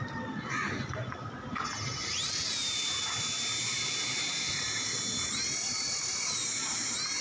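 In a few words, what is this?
toy helicopter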